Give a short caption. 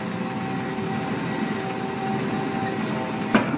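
Natural-gas Freightliner Condor garbage truck with a McNeilus automated side-loader running close by.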